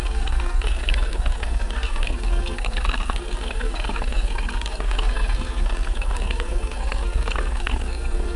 Utena, Lithuania, snowflakes on soviet barrack
snowflakes fall on abandoned soviet army building. recorded with two contact mics and electromagnetic antenna priezor
1 December 2018, ~15:00